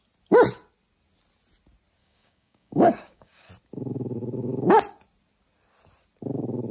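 Blue French bulldog puppy barking for attention: four short, high barks, the second, about half a second in, the loudest. Between them come two low, drawn-out growls, one of them about a second long.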